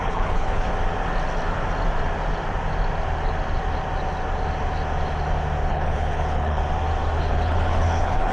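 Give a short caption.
Car engine and road noise heard from inside the cabin while driving: a steady low drone.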